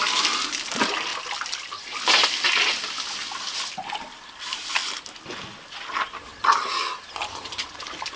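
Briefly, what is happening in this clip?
African elephants drinking from a swimming pool: water drawn up the trunks and emptied into their mouths.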